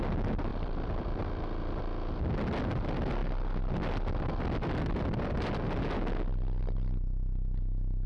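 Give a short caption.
Sundown Audio SA-12 12-inch subwoofer playing a very deep bass track, centred around 28 Hz by the owner's estimate, on about 1000 watts.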